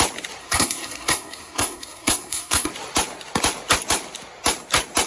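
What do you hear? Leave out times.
Pistol gunfire: a long string of shots at an uneven pace, some in quick pairs, each with a short echo.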